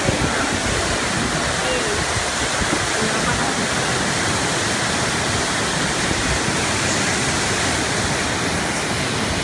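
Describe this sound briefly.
Floodwater rushing fast down a street as a steady, loud torrent, mixed with the hiss of heavy rain.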